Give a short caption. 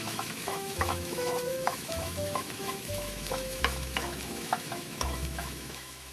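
Chopped vegetables, scrambled egg and dried shrimp sizzling in a frying pan while a wooden spatula stirs them, scraping and clacking against the pan now and then.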